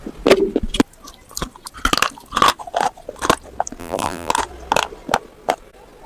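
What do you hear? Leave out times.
Close-miked crunching and chewing of slate pencil pieces.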